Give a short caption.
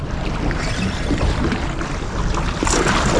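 Small boat's outboard motor running at low speed under a steady rush of water and wind noise.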